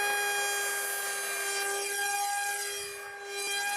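RC model plane's motor running at full throttle: a loud, steady, high whine with many overtones as the plane takes off down the road and flies away. There is a brief dip in loudness about three seconds in.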